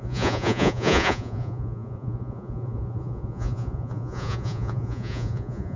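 Steady low hum with a brief rustling scrape about half a second in, then a few faint taps while a search is typed on a phone's on-screen keyboard.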